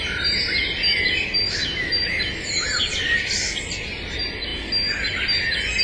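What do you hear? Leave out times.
Many songbirds chirping and singing over a faint steady background hiss. It is a looped nature-ambience recording.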